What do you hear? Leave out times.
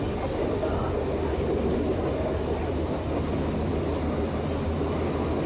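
A moving train heard from inside the carriage: a steady rumble of wheels on rail.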